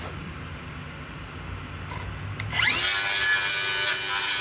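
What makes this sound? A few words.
power saw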